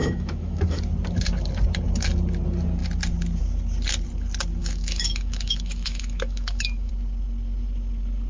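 A duck egg being cracked on the rim of a mixing bowl: one sharp crack at the start, then a run of small clicks and crackles as the thick shell is broken and prised apart, dying away about six or seven seconds in. A low steady hum runs underneath.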